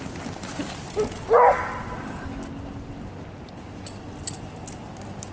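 A hunting dog gives a single short bark about a second in. Faint clicks and rustles follow.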